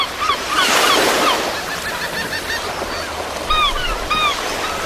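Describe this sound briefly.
Gulls calling over surf.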